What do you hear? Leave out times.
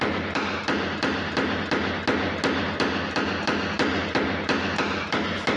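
Paintless dent repair tap-down.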